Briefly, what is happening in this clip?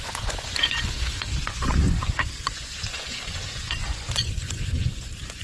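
Crackling hiss with scattered sharp clicks and scrapes: a metal valve key turning and clinking on the cap of a drain valve on a buried PVC water line.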